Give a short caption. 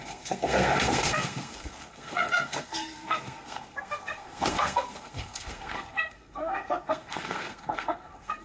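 Chickens clucking in runs of short, quick notes.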